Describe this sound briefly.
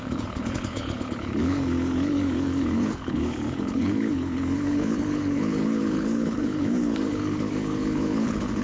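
Two-stroke dirt bike engine running on a trail ride, its revs rising and falling over and over with the throttle.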